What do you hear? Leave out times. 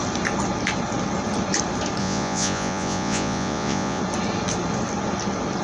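Close-up eating sounds of someone chewing pork sisig and rice by hand: scattered wet mouth clicks and smacks, a dozen or so spread irregularly, over a steady hiss.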